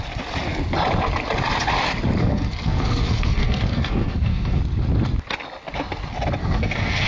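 Mountain bike descending a loose, rocky slate trail at speed: wind rushing over the microphone, with tyres crunching and the bike rattling over stones. The noise eases briefly about five seconds in.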